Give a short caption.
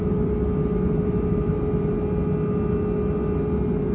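Cabin noise of a CRJ-200 regional jet in descent: a steady rush of air with the hum of its rear-mounted GE CF34 turbofans.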